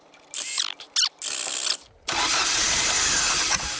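A few short clicks and rattles, then a cold carbureted car engine cranks and fires for about a second and a half before dying away. This is a frozen engine being coaxed to start, with a starter motor that is acting up.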